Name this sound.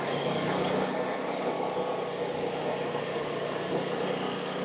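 bandsaw mill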